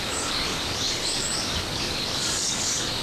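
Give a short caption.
Small birds chirping in trees: a dense scatter of short, high calls over a steady background hiss.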